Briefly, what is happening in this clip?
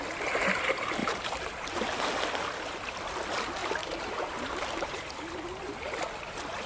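Gentle sea waves lapping and splashing among shoreline rocks, a steady wash that swells and ebbs irregularly.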